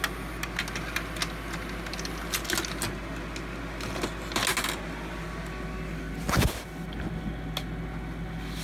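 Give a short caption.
Scattered clicks and knocks of handling over a steady low electrical hum from the VCR and television.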